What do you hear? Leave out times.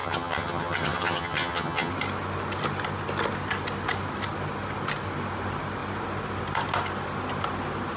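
Small plastic toy pieces handled by hand: scattered light clicks and taps.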